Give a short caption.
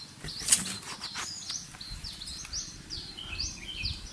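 Small birds chirp repeatedly in the background over a low rumble and rustle close to the microphone.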